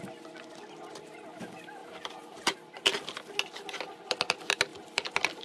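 Sharp crackling and clicking of a plastic-gloved hand tearing apart a ripe jackfruit, the sticky fibres and crinkling glove giving quick irregular snaps, dense from about two and a half seconds in.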